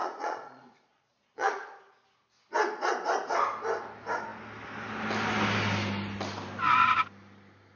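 A dog barking in quick runs, then a car engine with a swelling rush of noise over several seconds, and a short high-pitched tone near the end.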